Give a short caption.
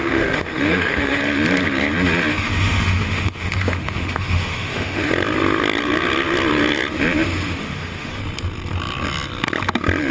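Kawasaki KX450F motocross bike's single-cylinder four-stroke engine heard on board, revving hard and backing off again and again, its pitch rising and falling with each surge of throttle.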